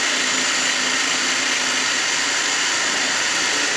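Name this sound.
drill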